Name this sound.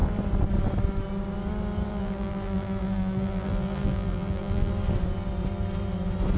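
drone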